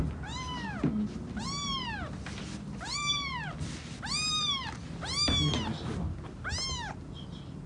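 A cat meowing over and over, about once a second, each call rising and then falling in pitch, with a short pause near the end.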